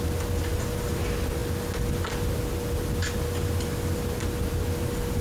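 A handful of light, irregularly spaced clicks and taps as a Siamese cat bats a small hedgehog toy about on carpet, over a faint steady high hum.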